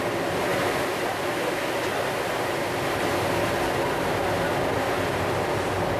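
TTC Line 1 subway train running at speed through a tunnel, heard from the front cab: a steady, loud rumble and hiss of wheels on rails.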